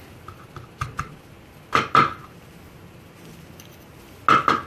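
Small brass lock parts and tweezers clicking against a wooden pin tray while a lock cylinder is being gutted. A few light ticks come first, then two sharp double clicks, one about halfway through and one near the end.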